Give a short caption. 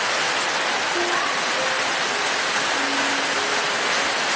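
Steady, dense rainfall hiss, with a few faint short notes at different pitches sounding softly underneath.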